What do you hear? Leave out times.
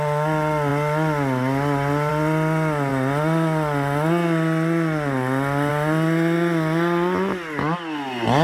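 Vintage Husqvarna two-stroke chainsaw running at high revs and cutting through a log, its pitch wavering as the chain loads up in the wood.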